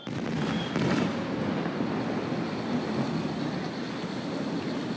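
Steady outdoor festival crowd ambience, a general murmur of people and activity, with a sharp click about a second in.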